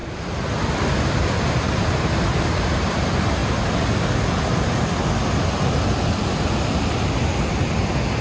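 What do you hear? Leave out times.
Loud, steady rush of water noise.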